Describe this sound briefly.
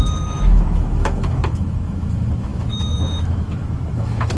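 Elevator car in motion: a steady low rumble of the moving cab.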